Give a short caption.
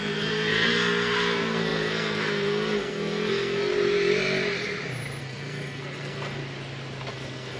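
Jeep engine running on an off-road trail.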